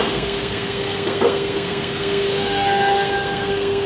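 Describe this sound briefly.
CNC router with an automatic suction-cup loading table running.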